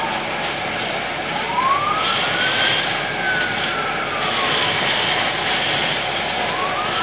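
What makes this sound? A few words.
siren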